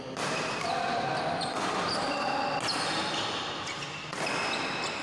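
Play on an indoor badminton court: a few sharp knocks and shoe squeaks on the court floor ring through the hall, with some voices.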